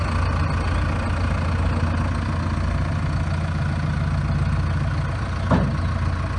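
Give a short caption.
JCB 3DX backhoe loader's 4.8-litre four-cylinder diesel engine running steadily while its hydraulics lift the machine on its stabilizer legs and front loader bucket.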